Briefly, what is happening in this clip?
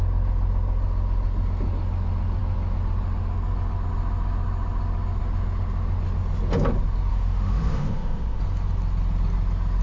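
A 2014 Hino 268 box truck's inline-six diesel engine idling steadily.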